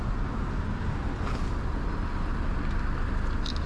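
Yamaha V Star 1300's V-twin engine idling steadily, a low even rumble from the stopped motorcycle.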